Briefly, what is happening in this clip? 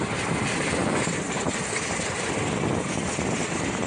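Coaches of a passenger train rolling past close by, the wheels knocking and clattering on the track in a continuous, uneven run.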